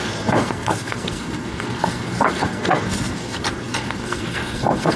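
Pages of a large artbook being turned and handled: a string of short paper rustles and soft taps spread over a few seconds.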